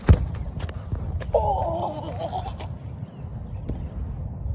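A football struck hard with one sharp thump, then a drawn-out, wavering vocal cry lasting about a second.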